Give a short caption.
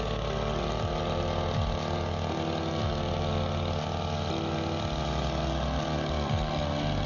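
Backpack power sprayer's small engine running steadily at a constant speed, driving the pump while the wand sprays water over the rice. Its sprocket spring has been swapped for a Honda motorcycle drum-brake shoe spring, for a stronger spray and lower fuel use.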